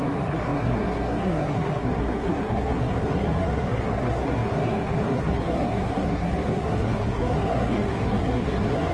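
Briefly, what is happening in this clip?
Door-closing warning beeps on an MTR Island Line M-Train.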